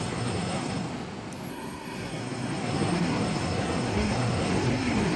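Steady noise of a covered bus terminus, with double-decker bus engines running; it grows a little louder about two and a half seconds in.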